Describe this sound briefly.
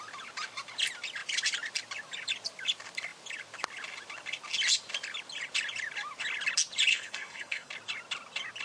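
Budgerigars chattering: a dense, busy run of short sharp chirps and squawks.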